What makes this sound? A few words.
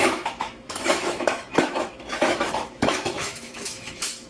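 pot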